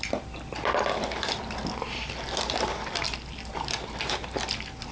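Eating sounds from a sticky, sauce-glazed Korean fried chicken wing being bitten, chewed and pulled apart by hand: scattered small wet clicks and smacks, a little stronger about a second in.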